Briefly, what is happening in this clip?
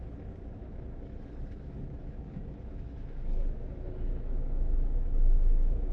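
Car interior road noise: the engine and tyres of a moving car rumbling low and steadily, heard from inside the cabin.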